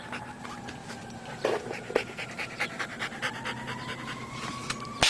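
German shepherd dog panting quickly and heavily, about five breaths a second, close up. A single sharp crack cuts in near the end.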